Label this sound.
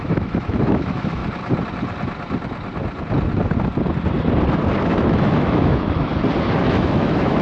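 wind and aircraft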